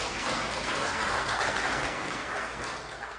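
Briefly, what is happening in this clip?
Audience clapping.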